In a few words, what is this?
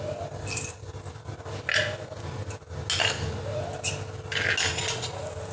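spoon and bowl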